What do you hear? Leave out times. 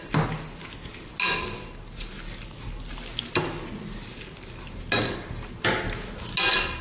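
Aloo bharta being mixed by hand in a glass dish: irregular sharp clinks and knocks against the glass.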